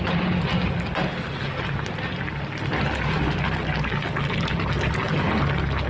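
Pinakbet simmering in a kawali, its broth bubbling, while a metal slotted spatula stirs the vegetables and clicks against the pan, with one sharper clink about a second in.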